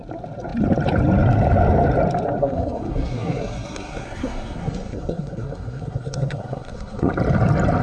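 Underwater sound of a scuba diver's exhaled bubbles bubbling past the camera in two surges, one about half a second in and another near the end, with quieter water noise between.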